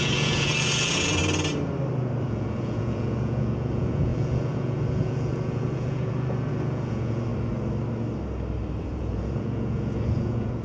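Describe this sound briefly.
Heavy diesel engine of earthmoving machinery running steadily at high revs.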